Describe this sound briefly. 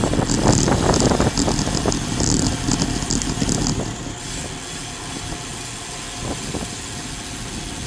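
Wind rushing over a bike-mounted camera's microphone, with tyre noise from a road bike riding at around 20 mph.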